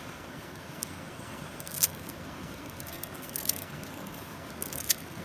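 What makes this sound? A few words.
rustling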